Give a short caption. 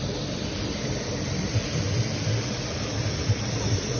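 Steady rushing hiss of air over a low, wavering hum, from shop equipment running in an airbrush studio.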